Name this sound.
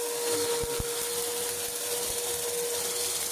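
vacuum cleaner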